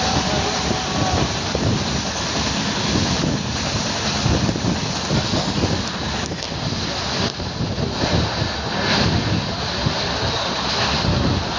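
Express passenger train running at speed: a steady, loud rumble of the coaches on the track, with rushing air buffeting the microphone.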